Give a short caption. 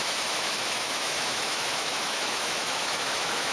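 Whitewater rapids rushing steadily over rocks.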